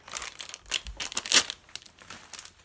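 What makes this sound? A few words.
plastic wrapping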